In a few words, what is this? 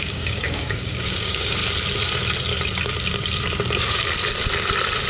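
frying food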